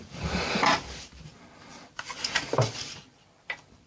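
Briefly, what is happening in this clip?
Knocks and rattles of a clothes iron's plastic casing being handled and turned over on a wooden bench.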